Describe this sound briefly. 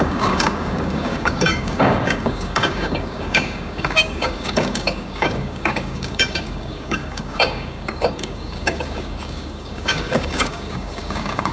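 A wrench and a metal bracket clinking and clicking irregularly as the bracket is bolted back into place in the engine bay.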